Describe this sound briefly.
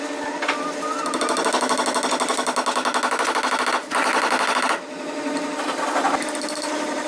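A small steel hammer tapping wooden dowel pins into slots in a board, in three long runs of very rapid, even taps.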